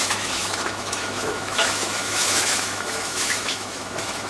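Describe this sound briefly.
Thin plastic carrier bag rustling and crinkling as foam takeaway boxes are packed into it, with a couple of sharp knocks from the boxes.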